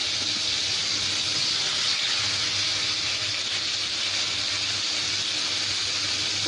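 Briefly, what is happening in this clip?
Marinated chicken slices sizzling steadily in ghee on a hot tawa.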